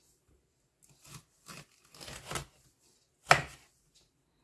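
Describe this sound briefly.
Small kitchen knife cutting up a green bell pepper on a plastic cutting board: sharp knife clicks on the board and short crisp cuts through the pepper, coming irregularly with pauses between.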